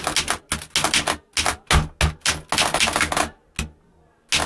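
Typewriter keys struck in quick runs of sharp strokes, with a short break about four seconds in.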